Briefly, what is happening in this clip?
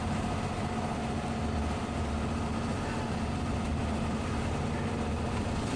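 Interior sound of a Scania N94UB Omnicity single-deck bus cruising steadily at speed. Its rear-mounted five-cylinder diesel runs at an even pitch under steady road and tyre noise, heard from inside the cabin.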